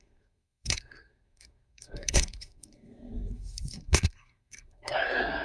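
A few sharp knocks and clacks of dumbbells being handled and set down on a rubber gym floor, the heaviest thud about four seconds in. A short breathy vocal sound follows near the end.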